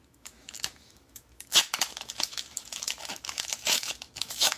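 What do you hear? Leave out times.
Foil wrapper of a 2019-20 Upper Deck Credentials hockey card pack being torn open and peeled back. Scattered sharp crackles come first.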